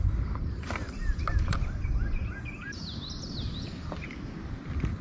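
Songbirds singing along the riverbank, with short downward-slurred notes repeated in quick series, over a steady low rumble. Two sharp clicks about one and a half seconds in.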